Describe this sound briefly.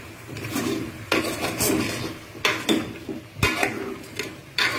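Chicken pieces, potatoes and tomato sizzling in a pot with a steady hiss.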